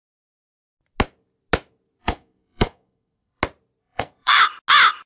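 Six sharp knocks, four evenly spaced about half a second apart, then after a short pause two more, followed by a crow cawing twice.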